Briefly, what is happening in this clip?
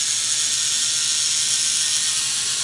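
Motor-driven K'nex roller coaster chain lift running: plastic chain links clattering steadily over the gears, with a few sharper clicks along the way.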